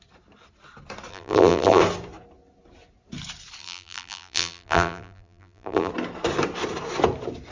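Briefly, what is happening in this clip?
A tablet's box and packaging being handled while it is unboxed: irregular knocks and thunks, with short stretches of rustling in between.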